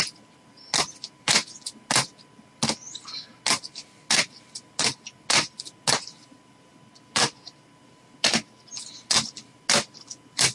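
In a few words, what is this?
card holders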